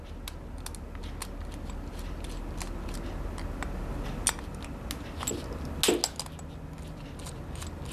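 Screwdriver backing out the terminal screws of a double-pole circuit breaker: small irregular metallic clicks and ticks of the tip on the screws and the plastic breaker body being handled, with a couple of louder clicks past the middle.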